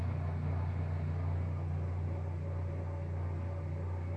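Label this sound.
washing machine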